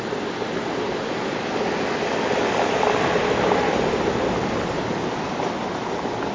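Steady rushing background noise that swells and then eases off around the middle.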